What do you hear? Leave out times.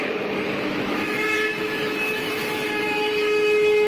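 Pipe-plant machinery running as a steady mechanical noise.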